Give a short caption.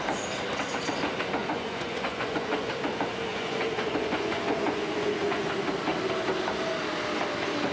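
Kintetsu electric commuter train running past on the adjacent track: steady rail noise with rapid wheel clicks over the rail joints, and a motor whine that falls slowly in pitch.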